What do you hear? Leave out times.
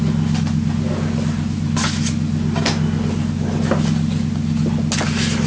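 Paper cards and envelopes handled on a craft table: scattered rustles and light taps over a steady low hum.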